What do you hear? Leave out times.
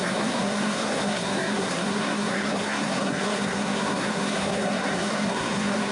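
Cass Scenic Railroad's Shay geared steam locomotive No. 6 running steadily under steam, a continuous dense mechanical and exhaust noise heard from up close at the front of the engine.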